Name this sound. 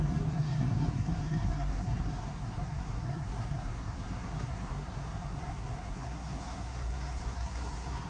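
diesel engine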